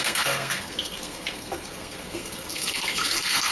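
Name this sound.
pouring liquid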